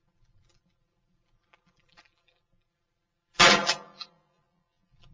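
A single loud shotgun shot about three and a half seconds in, dying away over about half a second. Faint low handling rustle comes before and after it.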